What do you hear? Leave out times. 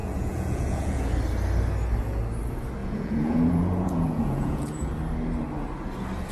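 City street traffic: motor vehicles running and passing, with a continuous low engine rumble and road noise.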